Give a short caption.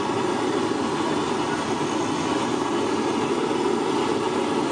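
Samosas deep-frying in a kadai of oil over a gas burner: a steady, loud, low rushing noise with the hiss of the bubbling oil.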